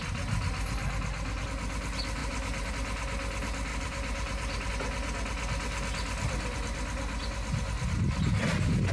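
Engine of a truck-mounted borewell drilling rig running steadily with a fast low throb. About seven and a half seconds in it grows louder and rougher, and a sharp knock follows.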